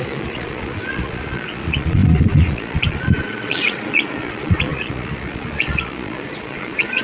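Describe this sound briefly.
Domestic hen and chicks calling, with many short, high cheeps from the chicks and repeated longer, arched calls at a lower pitch.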